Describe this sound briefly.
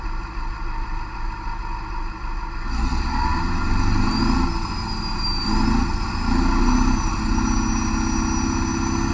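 Scania DC16.02 V8 turbo diesel running on an engine dynamometer.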